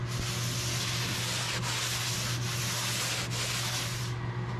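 A cloth rag rubbed in long strokes along the edge of a boat hull, wiping the surface down before gluing: a hiss in about four strokes that stops near the end. A steady low hum runs underneath.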